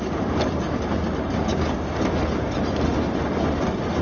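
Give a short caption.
Narrow-gauge field-railway train running, heard from its carriage: steady wheel-and-rail noise over a low hum, with occasional clicks from the track.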